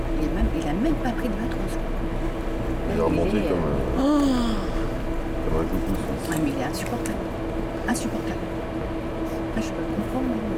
Maintenon, France - Maintenon station
On the Maintenon station platform, my brother Nicolas will catch his train to Paris. This is an early quiet morning on the platform, with a lot of workers commuting to Paris.